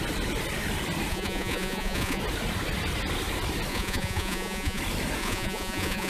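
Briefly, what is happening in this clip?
Large waterfall heard close up: a loud, steady rush of falling water.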